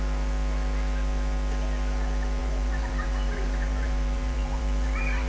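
Steady electrical mains hum with a low buzz in the recording, unchanging throughout. A few faint, short wavering sounds rise above it in the middle and again just before the end.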